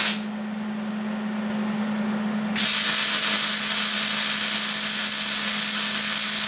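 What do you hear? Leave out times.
Electric arc welding on a steel frame.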